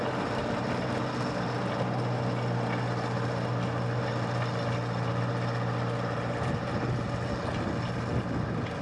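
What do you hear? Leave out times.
Diesel engine of narrow-gauge locomotives TU6D and ESU-2a running steadily with an even hum as the pair move slowly away along the track.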